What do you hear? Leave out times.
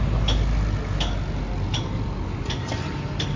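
A steady low engine hum.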